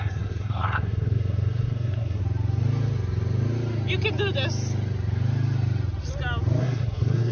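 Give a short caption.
Polaris RZR side-by-side buggy engine running loud and steady while driving over sand dunes.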